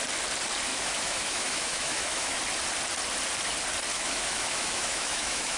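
Shallow, rocky trout stream running over stones and small riffles: a steady rush of water.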